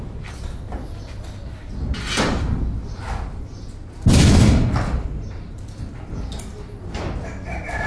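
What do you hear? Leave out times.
Timber slab shuttering being struck and knocked loose from a concrete ceiling with a long pole: a series of sharp wooden knocks and clatters.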